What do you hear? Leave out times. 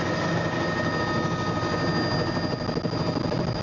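Helicopter engine and rotor running steadily, heard from inside the cabin, with several steady high whine tones over a dense, even noise.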